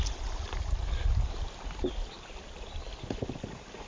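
Wind buffeting the microphone as a low, uneven rumble that eases off after about a second and a half, leaving faint outdoor background with a few small clicks.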